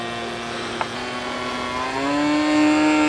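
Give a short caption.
Engine of a radio-controlled Su-31 model aerobatic plane running in flight.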